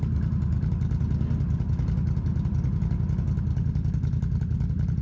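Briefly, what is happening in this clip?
ATV engine revving.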